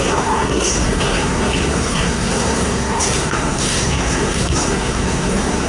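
Soaked basmati rice scraped with a silicone spatula out of a steel bowl, dropping and splashing into a pot of boiling water, with a few soft taps of the spatula on the bowl.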